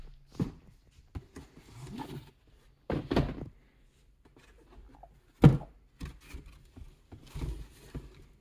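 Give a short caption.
Cardboard shoeboxes being shifted and opened by hand: irregular thunks, knocks and rustling.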